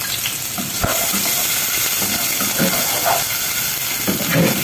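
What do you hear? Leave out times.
Chopped onion sizzling in hot olive oil in a nonstick saucepan, freshly added and being sautéed, with a steady frying hiss. A wooden spoon stirs and scrapes through it.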